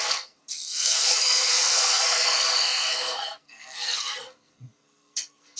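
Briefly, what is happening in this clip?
Woodturning tool cutting a spinning wooden blank on a lathe as it is shaped into an egg.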